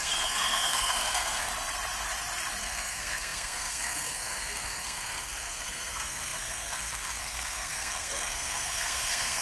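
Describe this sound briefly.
Toy model trains running on a plastic track.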